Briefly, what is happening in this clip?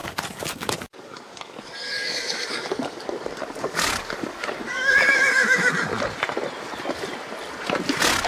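Horse sounds in several cuts.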